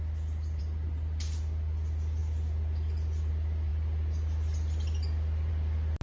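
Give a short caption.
A loud steady low hum throughout.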